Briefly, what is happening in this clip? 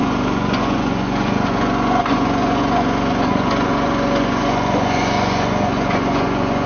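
Small gasoline engine of a Red Rock towable mini backhoe running steadily, driving the hydraulics as the bucket digs through wet, rocky mud.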